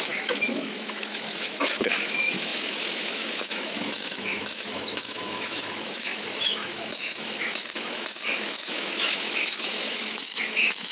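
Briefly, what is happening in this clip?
Arc (stick) welding along a steel patch on a concrete mixer drum.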